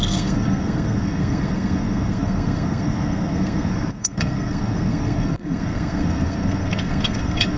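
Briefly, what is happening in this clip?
Ceramic bowls and chopsticks clinking during a meal, over a steady low hum.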